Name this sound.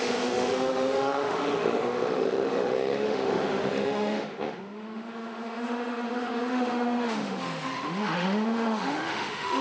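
motorcycle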